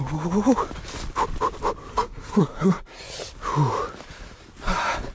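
A man breathing hard, with a string of short pitched groans and gasping vocal sounds between breathy exhalations.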